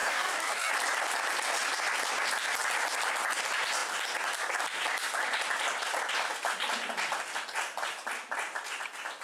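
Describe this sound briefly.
A small audience applauding.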